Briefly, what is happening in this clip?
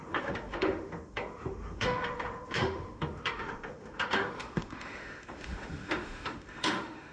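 Steel-on-steel clinks and knocks as the aerator's hitch bar is worked into the mower's hitch plate by hand: an irregular run of sharp clicks and clanks.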